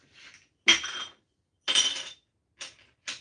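Hard gas mask parts clinking and knocking together as they are handled and fitted: two loud, sharp clinks about a second apart, then two lighter knocks.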